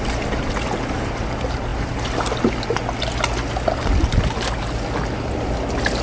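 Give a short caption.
Shallow seawater trickling and lapping over rocks and pebbles in a tide pool, as a steady wash with a few sharp clicks.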